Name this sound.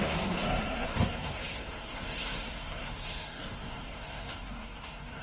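truck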